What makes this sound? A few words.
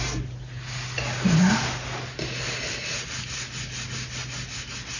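pastel pencil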